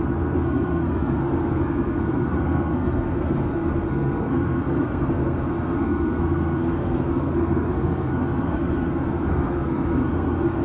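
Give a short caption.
Cabin noise aboard a Boeing 737-800 in flight: the steady drone of its CFM56-7B turbofan engines and rushing air, with a faint constant whine above it.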